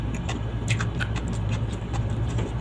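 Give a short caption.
Close-miked eating by hand: chewing and small wet mouth clicks, with light taps and rustles as fingers pick rice and fish off the plate.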